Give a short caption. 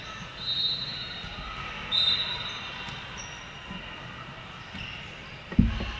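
Ambience of a large echoing sports hall.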